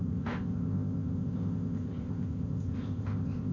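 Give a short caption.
Steady low hum at two fixed pitches, with faint scattered clicks of chewing and mouth sounds from eating donuts.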